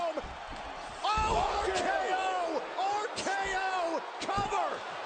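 Professional wrestling broadcast audio: raised voices with several sharp thuds of impacts on the ring mat.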